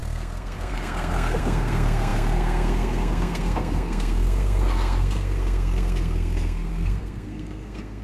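Swaraj 843 XM tractor's diesel engine running steadily under load, pulling a trailer full of soil over soft dirt.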